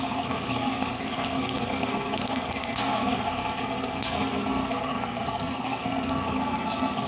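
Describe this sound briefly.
Homemade Van de Graaff generator running.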